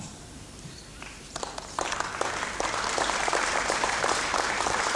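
Audience applauding: a few scattered claps about one and a half seconds in, quickly building into steady, dense clapping.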